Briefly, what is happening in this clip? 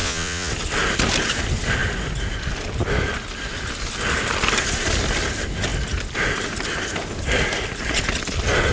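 Mountain bike ridden fast down a rough dirt trail, heard from a camera on the bike or rider: a constant clatter of the bike rattling over bumps, mixed with the noise of the tyres on the ground.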